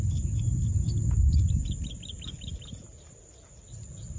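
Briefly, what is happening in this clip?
Wind buffeting the microphone in uneven gusts, over a steady high hiss, with short fast trills of bird chirps now and then.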